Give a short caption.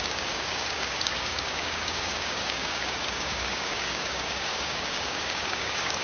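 Steady rainfall: a dense, even hiss of drops with many small, sharp drop ticks scattered through it.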